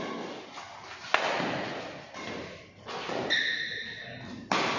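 Badminton rally: sharp cracks of rackets hitting the shuttlecock, the loudest about one and a half seconds in and another near the end, with a high squeak lasting about a second in between.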